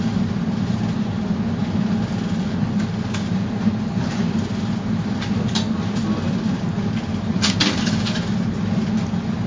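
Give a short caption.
A steady low hum of running machinery, with a few faint clicks and taps as fingers handle the taped circuit board.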